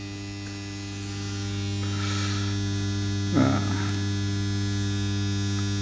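Peerless Magnarc carbon-arc lamphouse humming steadily with the arc burning, the hum growing louder over the first two seconds. A brief rustle midway and a soft bump just after are heard.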